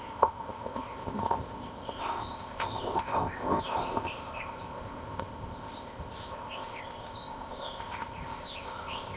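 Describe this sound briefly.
Small birds chirping again and again with short, falling calls. Under them are a few sharp knocks and clatters from kitchen work.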